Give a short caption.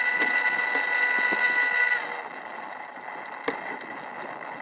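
Electric motor of a Tech One Mercury foam RC plane whining at high throttle, its pitch holding steady.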